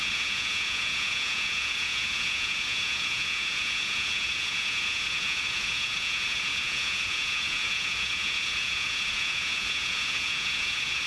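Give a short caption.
Steady, unbroken rush of airflow and engine noise from a light aircraft in cruise flight, picked up by a camera mounted on the wing, with a strong high hiss.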